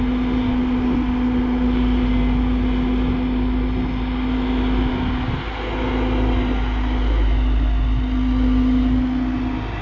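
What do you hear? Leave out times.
Hyundai crawler excavator's diesel engine running at a steady working speed with a constant hum, under hydraulic load as it digs soil and swings to dump it into a tipper trolley; the level dips briefly a few times.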